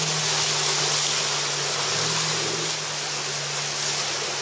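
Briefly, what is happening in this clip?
A 115 hp four-stroke outboard motor pushing a pontoon boat at speed through choppy water.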